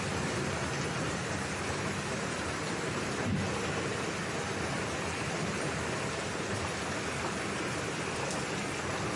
Seamless Rain Medium
Another seamless rain sample. This one is a slight bit heavier!
As usual, credit is hugely appreciated but not necessary! Use by anyone for anything!
If you don't..
weather, rain, seamless